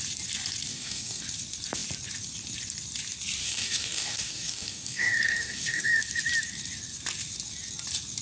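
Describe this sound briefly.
Grass and scrub fire crackling faintly over a steady hiss, with scattered sharp pops.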